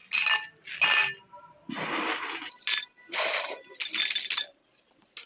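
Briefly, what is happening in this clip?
Dishware clinking.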